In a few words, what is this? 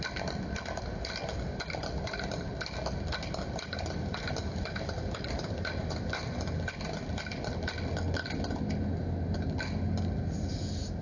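spray can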